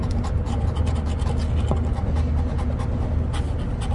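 Coins scraping the coating off scratch-off lottery tickets: a steady, rapid rasp of many short strokes, two tickets being scratched at once.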